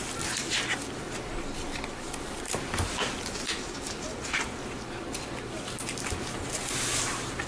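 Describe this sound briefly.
Scattered quiet clicks and taps of trading cards being handled at a table.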